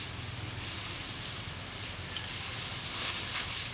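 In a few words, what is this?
straw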